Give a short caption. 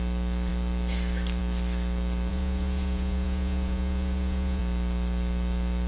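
Steady electrical mains hum with a hiss beneath it, from the audio system.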